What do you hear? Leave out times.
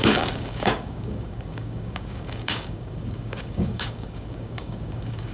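White glove-shaped hand mask pack crinkling and rustling as it is handled and worked onto a hand, in bursts full of sharp crackles.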